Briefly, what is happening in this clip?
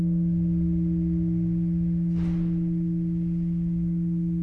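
A large metal Buddhist bowl bell rings on after a stroke of a padded mallet. It holds a low steady hum with a few higher overtones, one of them wavering slightly, and slowly fades.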